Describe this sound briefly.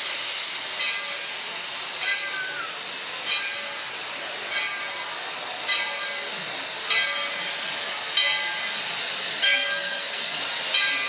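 Steam locomotive No. 12, a narrow-gauge 4-6-0, standing with steam hissing steadily.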